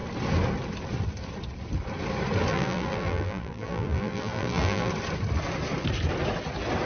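Heavy rain beating on a car, heard from inside the cabin, with uneven low rumbling underneath.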